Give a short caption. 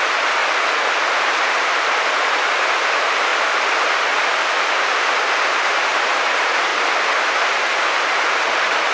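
Waterfall tumbling down a rocky channel: a steady, loud rush of white water.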